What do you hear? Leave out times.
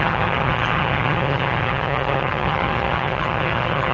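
Steady low rumble and hiss of distant vehicle noise, with a faint low hum.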